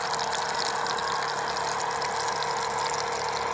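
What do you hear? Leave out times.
Steady hiss of a canister gas camping stove burning under a frying pan, with sausages frying.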